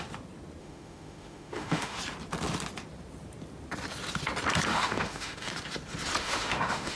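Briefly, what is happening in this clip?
Close paper sounds: rustling, crinkling and crisp crackles as old book pages and loose printed pages are handled and laid down.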